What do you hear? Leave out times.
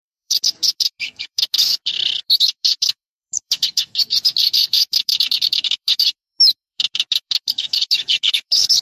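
A small songbird singing.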